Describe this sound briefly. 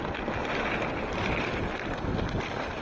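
Giant Trance 3 27.5 full-suspension mountain bike ridden fast down a dirt trail, heard from the bike: knobby High Roller II tyres hissing and crunching over dirt and leaf litter, with the bike rattling and clicking over bumps. Wind buffets the microphone, and the noise swells and eases as the speed changes.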